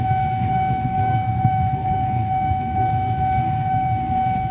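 Railway level crossing warning alarm sounding a steady high tone as a train approaches, over a continuous low rumble.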